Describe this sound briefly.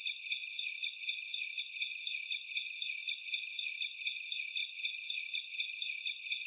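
Crickets chirping in a steady night chorus: high, rapidly pulsing trills that never let up.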